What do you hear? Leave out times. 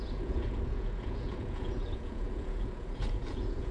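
Wind rumbling on a GoPro's microphone during a slow bicycle ride, with steady road noise from the bike rolling over asphalt.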